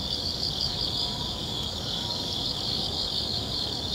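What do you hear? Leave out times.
Steady chorus of singing insects in a field: a continuous high-pitched trill with a fast, even pulsing texture, fairly faint.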